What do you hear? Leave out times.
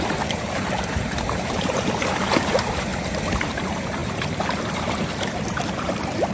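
A crowd of trout splashing and churning at the surface of a fish-farm pond as they go for thrown feed pellets: a steady watery splashing dotted with many small sharp splashes.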